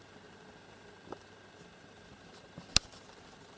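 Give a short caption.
A kitten playing on a blanket-covered bed: scattered sharp clicks and taps, about ten of them at uneven intervals.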